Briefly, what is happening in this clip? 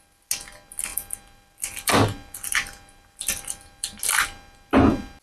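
Screw cap of a plastic water bottle being twisted open, the cap and the gripped bottle crackling and clicking in short bursts.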